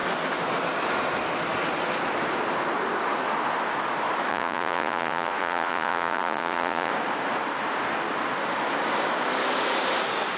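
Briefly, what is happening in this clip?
Road traffic passing: lorries, vans and cars driving by, a steady mix of engine and tyre noise.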